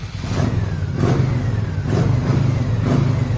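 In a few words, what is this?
car engine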